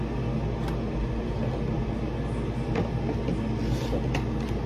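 A few light clicks and taps of household things being handled and set down while tidying, over a steady low hum of room noise.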